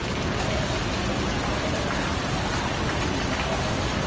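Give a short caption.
Monsoon rain falling steadily on grass and paving.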